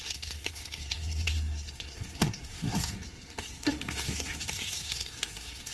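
Food frying in hot oil in a pan, sizzling with a steady crackle and many small pops. A couple of knocks from handling the pan come near the middle.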